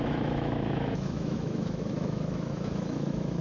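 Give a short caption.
Homemade dual-engine go-kart running steadily under way on a dirt trail, its small engines giving a steady drone.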